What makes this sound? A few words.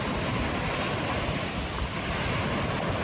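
ocean waves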